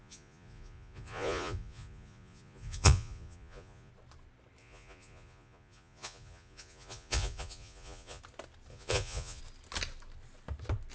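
Hands tearing and crinkling open the wrapping of a sealed trading-card box, in several separate bursts, with a sharp knock about two and a half seconds in.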